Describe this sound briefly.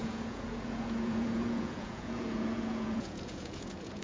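Steady rushing background noise with a low hum at a street-side egg bread griddle stall.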